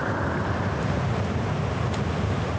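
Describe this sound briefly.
Steady rush of a shallow, rocky stream's running water, its tone shifting abruptly a couple of times.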